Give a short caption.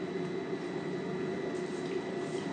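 Forge air blower running steadily, a constant whirring hum with a faint high tone, blowing air into the fire to bring the steel bar up to heat.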